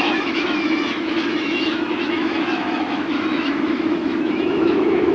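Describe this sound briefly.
Glaucous gulls and their downy chicks calling on a seabird cliff, many short overlapping calls.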